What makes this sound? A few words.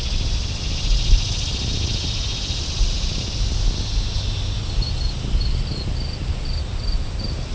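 wind and insects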